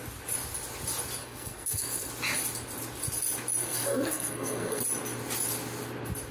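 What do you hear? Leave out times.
Small dog squirming and rolling on its back on a carpet, its body rubbing and scratching against the pile, with a couple of short falling whines.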